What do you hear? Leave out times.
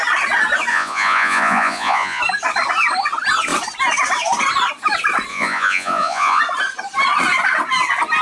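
A flock of domestic turkeys calling all at once: a continuous, dense chatter of many overlapping clucks and calls with no pauses.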